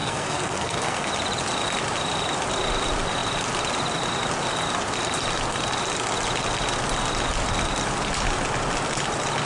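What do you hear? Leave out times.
Steady rain falling on trees and grass.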